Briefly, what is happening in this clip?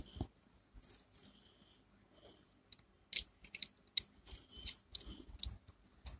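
Plastic LEGO bricks clicking as they are handled and pressed together.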